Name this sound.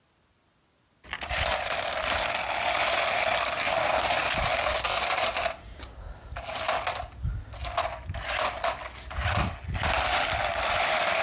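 RC car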